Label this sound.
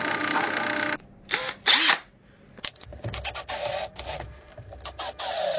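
power drill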